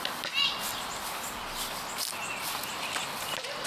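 A basketball bouncing on pavement, a few sharp knocks near the start and again near the end, over steady outdoor background noise.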